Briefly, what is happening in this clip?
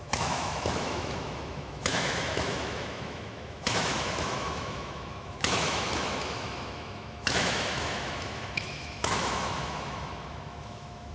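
Badminton rally.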